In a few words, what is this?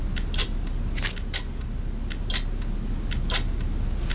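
clock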